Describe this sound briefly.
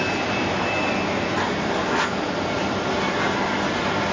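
Steady machine noise from a six-axis robot's cutting spindle trimming a plastic car dashboard, with scattered clicks throughout.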